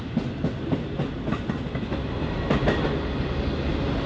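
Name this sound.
freight train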